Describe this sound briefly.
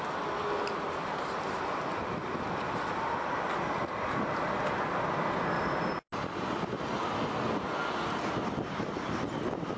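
Steady noise of jet airliner engines with wind on the microphone. First a Singapore Airlines wide-body twin-jet rolls out after landing.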